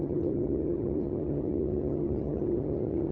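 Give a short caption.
Madrid Metro Line 10 train running between stations: a steady rumble of wheels and motors that slowly grows louder, with faint ticks here and there.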